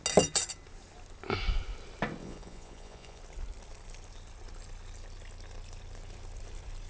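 A few clinks and knocks, then water poured from a glass carafe onto simmering rice in a cast-iron kazan. The pour runs as a soft steady splash through the second half, topping up the rice's cooking water.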